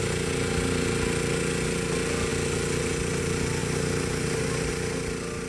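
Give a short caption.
An ATV with a Rammy front-mounted snowblower running steadily under load while it throws snow: a continuous engine drone with the rush of the blower.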